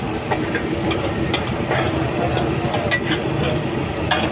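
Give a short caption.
A steady low roar with a few sharp metallic clinks as raw liver is tipped from a metal bowl onto a large flat steel griddle.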